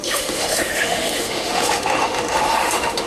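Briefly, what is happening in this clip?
A milky powdered-tea drink is poured from a glass container into a tall plastic cup over ice and tapioca pearls.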